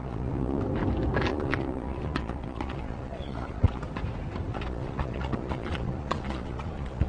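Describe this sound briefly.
A tennis rally on an outdoor hard court: sharp, irregular pocks of the ball off racket strings and court surface. Short distant calls and a steady low rumble lie underneath.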